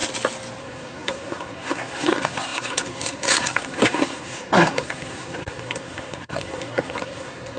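Cardboard box and foil packaging being handled and opened: scattered rustling and light taps, with a couple of sharper knocks, the loudest about four and a half seconds in.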